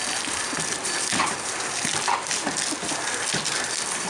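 Water from a garden hose hissing steadily onto a wet wooden deck as a weimaraner bites and lunges at the spray, with three or four short, sharp sounds about a second apart from the dog at play.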